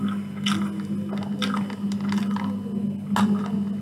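Close-miked mukbang sounds: chewing with the crinkle of a small food sachet being handled and torn open, heard as a run of short crackles and clicks with a sharp snap about three and a half seconds in. A steady low electrical hum lies under it all.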